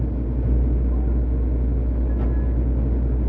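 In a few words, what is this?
excavator engine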